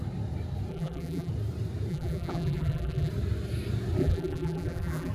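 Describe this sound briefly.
Outdoor city street ambience.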